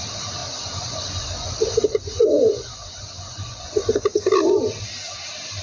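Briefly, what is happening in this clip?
Rock pigeon cooing.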